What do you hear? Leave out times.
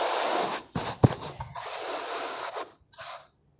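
Sand-cement crumbled by hand and falling into a bucket of the same gritty mix.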